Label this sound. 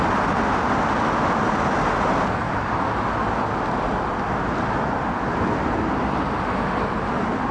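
road traffic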